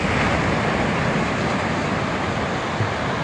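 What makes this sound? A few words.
ocean surf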